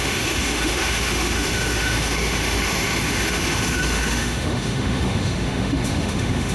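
Steady whining hiss and hum of a parked Boeing 737 on the apron, heard while climbing the airstairs. About four and a half seconds in, the high hiss cuts off sharply as the cabin door is passed, leaving a duller cabin hum.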